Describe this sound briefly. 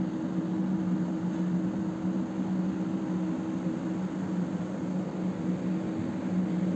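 Steady machinery hum of a ship's engine room: a constant drone with two held low pitches over a broad rushing noise, unchanging throughout.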